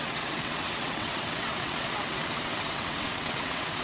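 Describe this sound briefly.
Waterfall pouring over a rock cliff edge into a gorge: a steady, loud rush of falling water.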